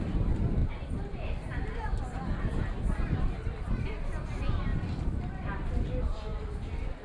From the square go into the department store, Via bus transit center into MRT stations, The crowd, Binaural recordings, Sony PCM D50 + Soundman OKM II